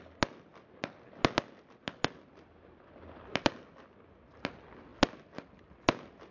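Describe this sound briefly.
Fireworks display.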